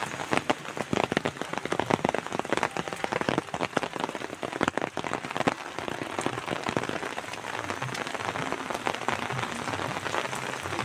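Rain falling, with many close, sharp drop hits that are densest in roughly the first half.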